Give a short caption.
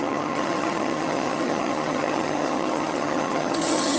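Schaublin SV52 milling machine face-milling cast aluminium under slow power feed: a steady running whine of spindle and feed drive with the scraping of the cutter.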